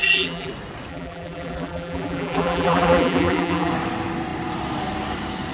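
A vehicle horn toots briefly twice, then a tanker truck passes on the highway: its road and engine noise swells to a peak about two and a half seconds in and fades away.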